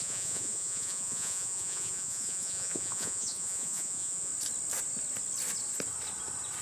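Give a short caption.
Insects droning steadily at a high pitch.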